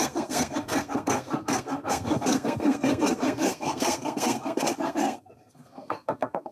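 Small metal spokeshave cutting shavings from the hollow of a wooden chair seat in quick short strokes, about five a second. The strokes turn fainter and sparser over the last second and a half.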